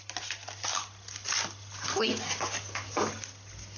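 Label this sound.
packaging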